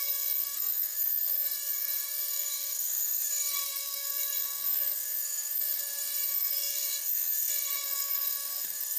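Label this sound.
grinder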